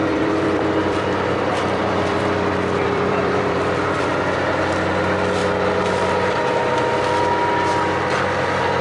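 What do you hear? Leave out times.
Truck-mounted borewell drilling rig's engine running steadily, with a few faint knocks over it.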